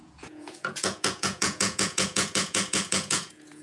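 Fast, even metallic clicking from a hand tool, about six clicks a second for a couple of seconds, starting about a second in.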